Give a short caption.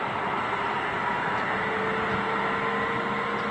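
Electric multiple unit pulling away and accelerating.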